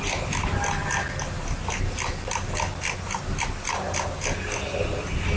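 Computer mouse scroll wheel turning through its notches: a quick run of small, sharp clicks, about three to four a second, over a low steady hum.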